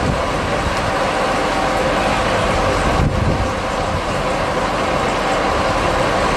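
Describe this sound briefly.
Tractor driving a forage loader wagon's unloading mechanism as chopped grass silage is discharged onto a heap. The engine and the wagon's beaters and floor chain make a steady mechanical drone with a constant whine.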